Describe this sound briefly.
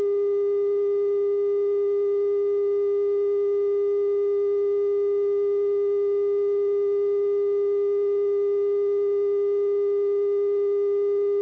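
Steady 420 Hz television test tone, one unbroken pitch with faint higher overtones, sent with the color bars while the station is off the air after sign-off.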